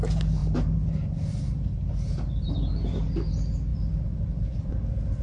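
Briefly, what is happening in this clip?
A few faint bird chirps over a low, steady rumble.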